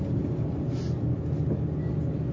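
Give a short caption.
Hino RK8 bus's diesel engine running steadily under way with road noise.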